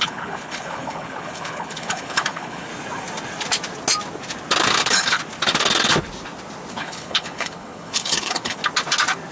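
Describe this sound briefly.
Steel chassis parts and tools being handled: scattered knocks, clanks and clicks.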